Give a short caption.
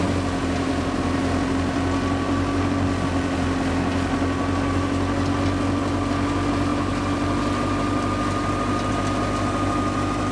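Tractor-powered wheat thresher running at speed together with the tractor engine driving it.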